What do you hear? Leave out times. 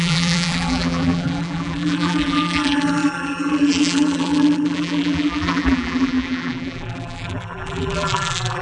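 Race cars passing on the circuit one after another, loud engines rising in pitch under acceleration and falling on downshifts and braking, often with two cars heard at once.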